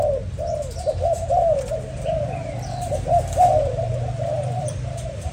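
Several Malaysian-strain spotted doves cooing over one another in a steady stream of short arched coos. Under the coos runs a steady low hum from an exhaust fan.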